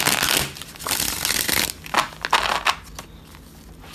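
A deck of tarot cards being shuffled by hand: a loud riffle at the start, then softer shuffling with a few sharp card clicks, dying away near the end.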